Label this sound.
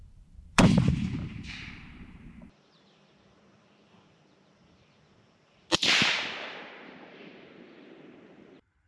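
rifle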